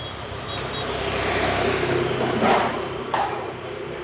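A motor vehicle passing along the street: engine and road noise swelling over a couple of seconds and then easing off. Two short knocks come near the end.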